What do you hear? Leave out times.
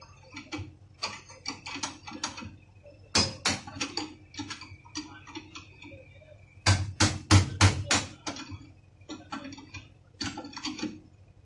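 Hammer striking a long steel drift held in the bore of a steering rack housing clamped in a bench vise: sharp metallic clanks in quick bursts of several blows, with a ringing note after some of them.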